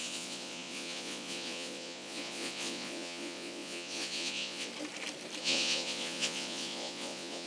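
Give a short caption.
N scale model freight cars rolling along the track: a fast, even patter of small wheel clicks over the rails.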